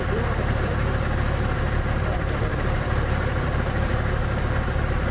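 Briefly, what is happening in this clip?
Irrigation boom spraying water: a steady hiss of spray over a constant engine-like drone that does not change.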